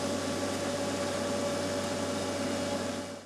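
Engine of a tractor-mounted pipe-puncture rig running at a steady speed, with a low hum and a steady whine over it; it stops abruptly shortly before the end.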